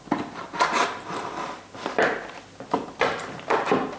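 EPO foam wing halves being slid onto the spar and pushed together by hand: irregular rubbing and scraping with a few sharp knocks.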